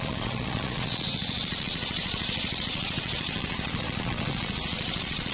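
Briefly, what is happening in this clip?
Stationary single-cylinder diesel engine running steadily, belt-driving a large homemade circular saw that rips a coconut-palm log into planks. The sound rises and falls several times as the blade goes into and out of the wood.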